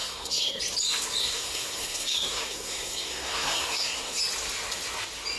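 Lovebirds chirping: scattered short, high-pitched chirps.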